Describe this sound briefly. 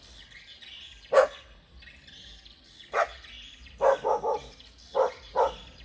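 Dogs giving warning barks at strangers: about fifteen sharp barks over the span, some single and some in quick runs of two or three, with irregular gaps between them.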